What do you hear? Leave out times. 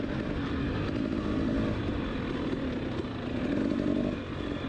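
KTM 300 two-stroke dirt bike engine running on a trail ride, its revs rising and falling with the throttle, heard close up from the bike.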